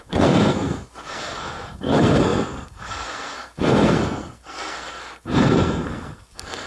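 A man breathing hard from exertion: four loud, heavy exhales spaced about a second and three quarters apart, with quieter inhales between them.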